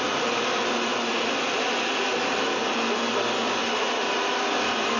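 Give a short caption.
Hyupshin Drill Master gantry drilling machine at work, its spindle head running under a spray of coolant: a loud, steady mechanical whir with several steady tones through it.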